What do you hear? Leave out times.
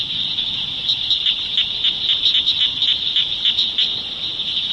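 Swamp chorus of frogs and insects: a steady high-pitched trill.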